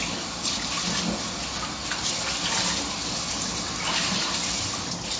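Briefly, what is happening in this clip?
Kitchen tap running into a basin in the sink while eggs are scrubbed by hand with a sponge under the stream, with small splashes and knocks.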